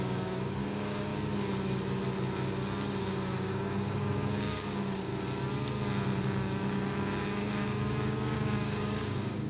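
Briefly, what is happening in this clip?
Gas string trimmer used as an edger, its small engine running at high revs with a wavering pitch, over the steady running of a gas push lawn mower's engine.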